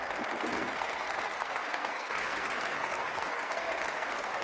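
A chamber of Members of Parliament applauding steadily, greeting a vote that has just carried. A few voices call out about half a second in.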